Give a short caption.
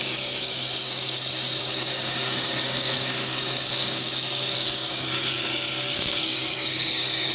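Automatic round wood stick machine running.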